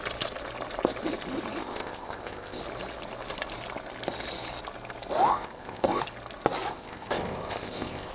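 Wooden spoon pushing raw fish chunks off a plastic cutting board into a pot of tomato broth: wet plops and splashes, with repeated knocks of spoon against board and pot. A short rising squeak and the loudest knocks come a little past halfway.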